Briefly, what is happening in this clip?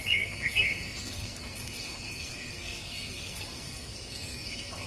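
Forest ambience: a steady high insect drone.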